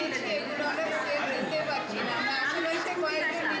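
A woman speaking, with other voices chattering behind her.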